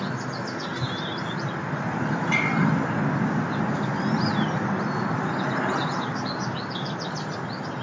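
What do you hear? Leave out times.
Small songbirds chirping and twittering over a steady low background hum.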